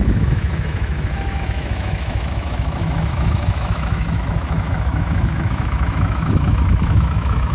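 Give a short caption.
Tractor engine running steadily at a fixed speed, powering the mounted crop sprayer's pump.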